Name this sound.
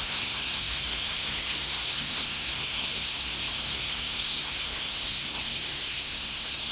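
cicada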